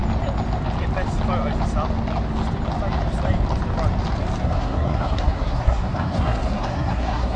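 Outdoor street ambience: indistinct voices of people nearby over a steady low rumble of distant traffic.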